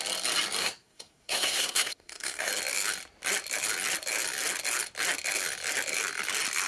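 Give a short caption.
Footprint 150A hand drill boring a twist bit into a strip of wood.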